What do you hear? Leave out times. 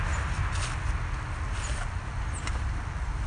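A steady low rumble, with a few faint, scattered ticks and rustles as a man steps across grass and lifts plastic toy tractors out of an aluminum jon boat.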